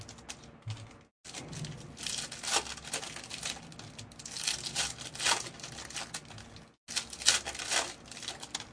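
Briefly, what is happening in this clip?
Trading-card packs being torn open: plastic foil wrappers crinkling and ripping, with cards being handled and flipped through in quick, irregular rustles and clicks.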